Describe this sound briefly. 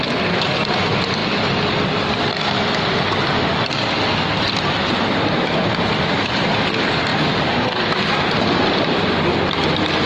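Steady, dense background hubbub of a large indoor mall hall, with no single sound standing out.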